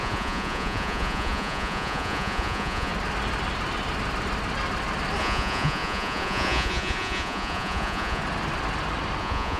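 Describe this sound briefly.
Diesel tractors driving past in a procession, their engines making a steady low drone, with other road vehicles among them.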